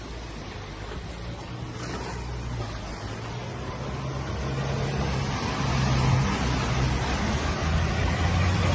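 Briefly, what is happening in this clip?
A vehicle's engine running low and steady as it drives through deep flood water.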